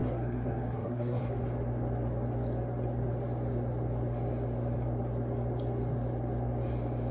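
A steady low hum with a few faint light clicks.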